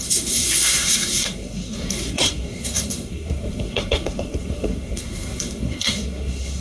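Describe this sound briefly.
Clear acrylic stamp block tapped on an ink pad and set down on cardstock: a few sharp taps.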